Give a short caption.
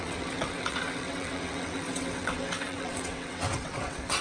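Hand hammer striking red-hot iron rod on a small steel die, forging a wiring hook: irregular metallic knocks.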